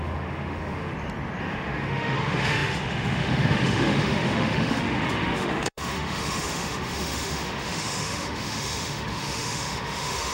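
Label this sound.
ambient noise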